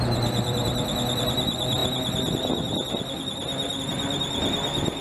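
Steel wheels of the FVV CSM-1 articulated tram no. 3720 squealing against the rails on a curve: a loud, high, slightly wavering squeal that sets in at the start and holds on over the rumble of the passing tram.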